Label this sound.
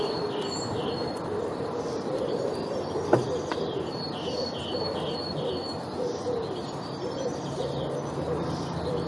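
bird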